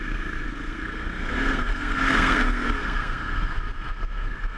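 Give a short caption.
Single-cylinder dirt bike engine running under way over a rough lane.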